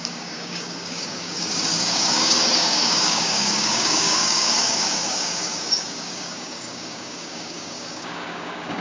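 White Subaru Forester driving past slowly: engine and tyre noise swell as it comes close and then fade away. A short click comes about five and a half seconds in.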